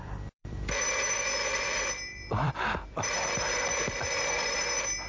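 Desk telephone ringing twice, each ring a steady, high electric tone lasting one to two seconds, with a short pause between.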